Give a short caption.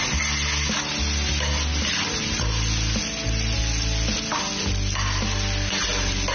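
Egg-and-onion masala frying in hot oil in a frying pan, sizzling steadily while a slotted metal spatula stirs and scrapes it across the pan in repeated strokes.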